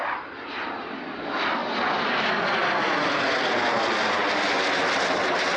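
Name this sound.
fighter jet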